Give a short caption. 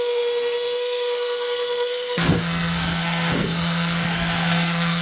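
Electric detail sander running steadily as its triangular pad sands an acacia wood axe handle.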